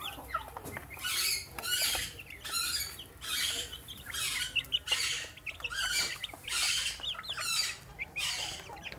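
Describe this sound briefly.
Young chickens peeping and clucking softly as they feed.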